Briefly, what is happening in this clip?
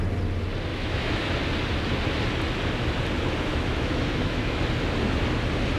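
Steady outdoor wind-and-water hiss with a low steady drone from a passing cargo ship's engine.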